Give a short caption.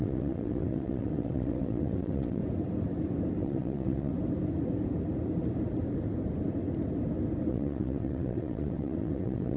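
Steady cabin noise of a jet airliner in flight, heard from a window seat beside the engine: an even jet drone and rush of air with a low hum, unchanging throughout, as the aircraft descends on approach to land.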